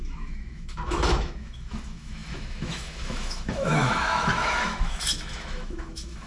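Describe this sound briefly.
Metal hand tools and parts clinking, knocking and rattling as they are gathered up and put away, an irregular run of short clinks and knocks.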